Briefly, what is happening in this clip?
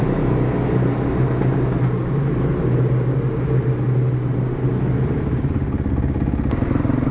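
Yamaha WR450F supermoto's single-cylinder four-stroke engine running under the rider as it is ridden, the engine note shifting with the throttle.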